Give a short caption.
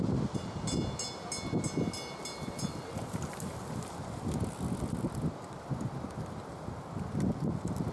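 Wind buffeting the microphone in uneven gusts.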